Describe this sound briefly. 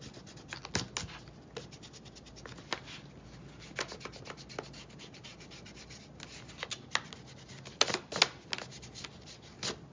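Pencil eraser rubbing back and forth on a paper plate in short, irregular scrubbing strokes, rubbing out pencil guide lines.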